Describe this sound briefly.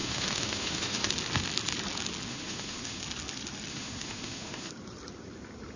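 Pot of mixed vegetables boiling hard on a gas canister camp stove, with the burner hissing.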